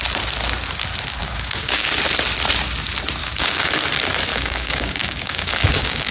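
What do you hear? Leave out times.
Grainy lime-green slime being squeezed, kneaded and stretched by hand, giving dense, irregular crackling and crunching with louder crunches scattered throughout.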